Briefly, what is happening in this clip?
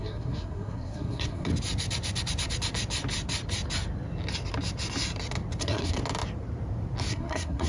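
Fingertip pressing and rubbing on an F5J glider's wing skin around a repaired delamination.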